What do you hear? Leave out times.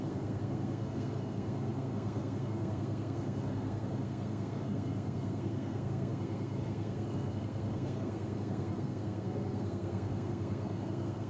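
Mercedes-Benz OM457hLA inline-six turbodiesel of a Mercedes-Benz O345 Conecto G articulated bus idling steadily while the bus stands still.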